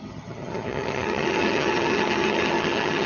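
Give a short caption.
A couple of clicks as the power cord goes into a Cisco Catalyst 3750G network switch.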